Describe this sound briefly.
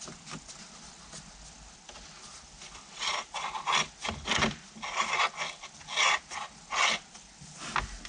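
Hand screwdriver working screws out of the factory radio and display's metal mounting bracket: a run of small clicks and scrapes.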